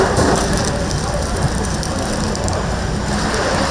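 Chicken deep-frying in hot oil, a steady sizzle, with two short knocks in the first half second.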